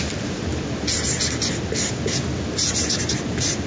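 Marker pen writing on paper: short, faint scratching strokes in clusters, about a second in, around two seconds and again about three seconds in.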